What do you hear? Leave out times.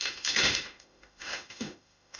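Handling sounds of a plastic-and-foil sachet of hydrogel eye patches being handled and opened.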